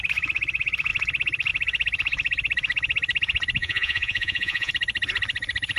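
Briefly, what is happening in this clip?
An animal's long, rapid, pulsing trill, held without a break and rising slowly in pitch.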